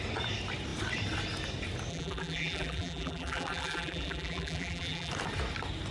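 Steady outdoor background noise with a few light clicks and a brief rustle about three and a half seconds in, as a baby monkey handles food pieces on a plate.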